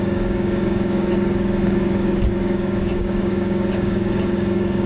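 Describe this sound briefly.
Car engine and road noise, heard from inside the cabin while driving at a steady speed, as a constant drone.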